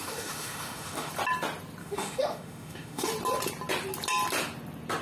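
Aluminium pressure cooker tipped over a steel bowl to drain off the boiled mutton and its stock: the metal pot clinks and knocks against the bowl several times, with short metallic ringing, over liquid running into the bowl.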